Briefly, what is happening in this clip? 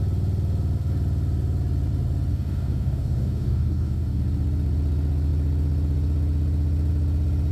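Harley-Davidson touring motorcycle's V-twin engine running steadily at road speed, heard from the bike itself, its pitch drifting slightly up and down through the curves.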